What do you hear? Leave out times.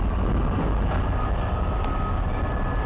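MÁV class M44 diesel-electric locomotive idling at a standstill: a loud, steady low engine rumble with a thin whine that drifts slowly up and down in pitch.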